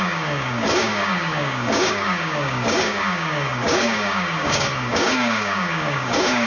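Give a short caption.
Honda NSR500 V4 two-stroke race engine running steadily on the stand.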